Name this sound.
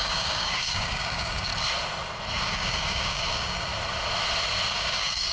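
wind noise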